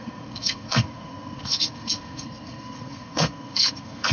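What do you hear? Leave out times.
Cardboard trading cards flicked and slid against one another as a stack is thumbed through by hand.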